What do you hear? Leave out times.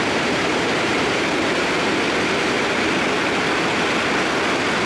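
Mountain debris flow (mudflow) of rocks, mud and water surging down a scree channel: a steady, loud rushing noise of churning water and tumbling stones.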